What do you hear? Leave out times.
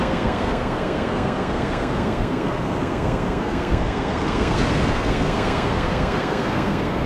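Whitewater rapids rushing steadily and loudly close to the microphone.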